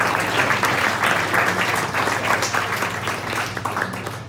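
A roomful of people applauding, the clapping thinning out and fading toward the end.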